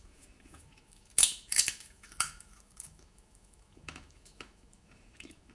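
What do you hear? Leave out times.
Roasted salted sunflower seeds in the shell being cracked open between the teeth.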